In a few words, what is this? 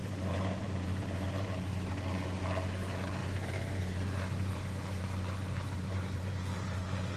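engine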